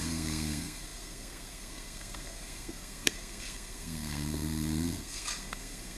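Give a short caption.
A person snoring in slow, even breaths.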